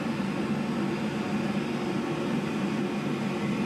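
Steady whirring hum of an air fryer's fan running as it cooks.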